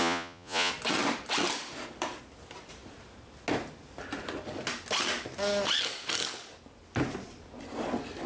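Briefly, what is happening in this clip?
Cordless impact driver driving screws into plywood in many short bursts of rapid rattling, with brief pauses between bursts.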